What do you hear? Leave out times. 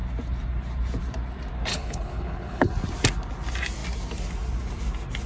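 Scattered short scraping and rustling noises over a steady low hum inside a car.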